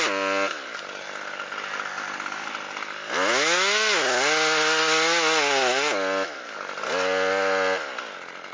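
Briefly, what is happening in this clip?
Husqvarna T540 XP top-handle two-stroke chainsaw revving in repeated long bursts, dropping briefly toward idle between them. Within each burst the engine pitch sags and recovers as the chain cuts into the maple trunk.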